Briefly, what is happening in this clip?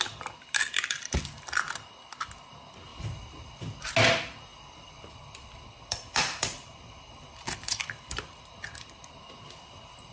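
Eggs cracked against the rim of a bowl.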